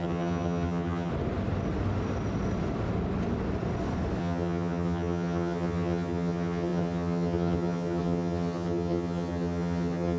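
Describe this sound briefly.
FS E.656 rheostatic electric locomotive running, its twelve traction motors giving a steady humming whine.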